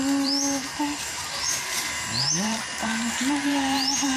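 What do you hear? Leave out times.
A person humming a tune in long held notes, some of them sliding up into the note.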